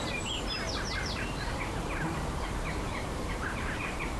Grantchester Meadows, Cambridge, UK - Grantchester Meadows Late June Evening
Grantchester Meadows on a June evening. Zoom F1 and Zoom XYH-6 Stereo capsule attached to a tree in the meadows along the river footpath. Light wind gently rustling the leaves of the trees, birdsong and passers-by. Quieter than usual (even with the lockdown) given a colder turn in the weather.